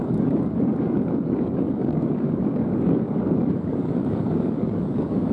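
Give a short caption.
Wind buffeting the microphone in a steady low rumble, with surf washing on a sandy beach beneath it.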